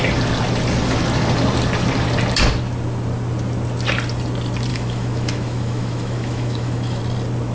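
A serving spoon scoops moist jambalaya from a pot onto a plate, with soft wet squishing and scattered light clicks of the spoon. About two and a half seconds in there is a single sharp knock, the loudest sound, and a steady low hum runs underneath.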